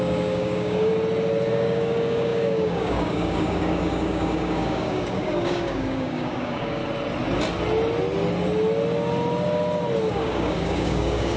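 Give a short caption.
Karosa B951E city bus with a Voith four-speed automatic gearbox, heard from on board while driving: its engine and drivetrain whine rises and drops back several times as the bus pulls away and shifts.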